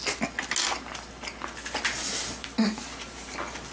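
A person eating close to the microphone: chewing and mouth noises, with scattered clicks of chopsticks against dishes. The sharpest click comes a little under three seconds in.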